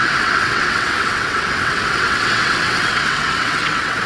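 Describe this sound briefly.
Steady, even hiss of background street noise with no distinct vehicle or event standing out.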